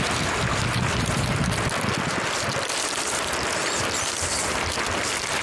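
Shallow water sloshing and trickling as a mesh net bag full of crabs and fish is dragged and lifted through it, with a steady rushing noise.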